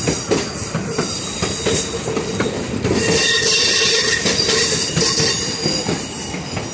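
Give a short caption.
Railroad cars rolling along the track, heard from an open gondola car.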